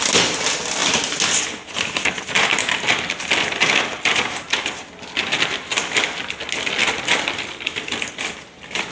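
Clear plastic bag crinkling and crackling as a plastic burette clamp is handled and unwrapped from it. The noise is irregular, with short lulls, and dies away just before the end.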